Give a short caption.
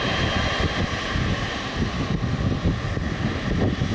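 Boeing 777-300ER's twin GE90-115B turbofans running at taxi power.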